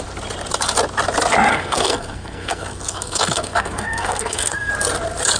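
A green coconut being twisted and wrenched off a coconut palm by hand: irregular crackling and tearing of the fibrous stalk and dry palm fibre, loudest near the end as the nut comes free.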